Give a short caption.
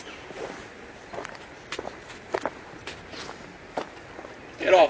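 Soft, irregular footsteps on a dirt and leaf-litter forest path, faint.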